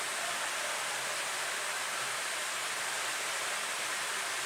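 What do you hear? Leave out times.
Hot-air rework gun blowing a steady hiss onto a mobile phone motherboard, heating the board to desolder its tin shield can.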